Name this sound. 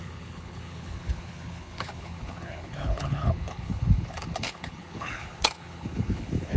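cordless drill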